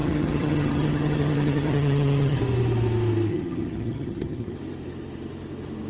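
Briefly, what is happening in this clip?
Honda CBR650F's inline-four engine under way.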